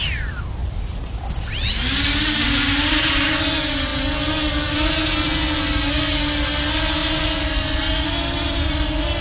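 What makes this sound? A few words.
quadcopter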